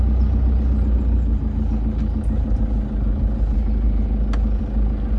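Steady low engine and road rumble inside a car cabin, driving slowly along a sand track, with a few faint clicks.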